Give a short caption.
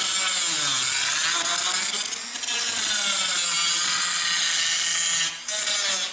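Dremel rotary tool with a disc wheel grinding away glued ballast and roadbed: a continuous high motor whine mixed with scraping grit, its pitch wavering as the wheel bites and eases.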